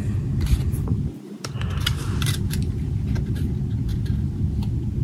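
Cardboard trading cards being handled: faint scattered clicks and scrapes as cards slide against each other off a stack, over a low steady hum.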